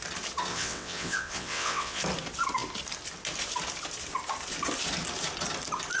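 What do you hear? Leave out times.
Litter of four-week-old schnauzer puppies whimpering and squeaking in many short, high cries, over frequent clicks and rustling as they feed from steel bowls on newspaper.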